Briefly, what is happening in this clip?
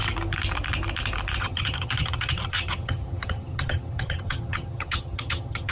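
Keychron Q2 mechanical keyboard with Gateron Oil King linear switches, an aluminium plate, foam dampening and ASA-profile keycaps, typed on quickly: a few separate key presses.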